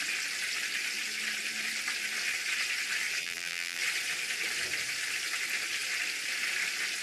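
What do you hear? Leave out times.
Mushroom-filled rice paper wraps deep-frying in hot oil at medium heat: a steady, even sizzle.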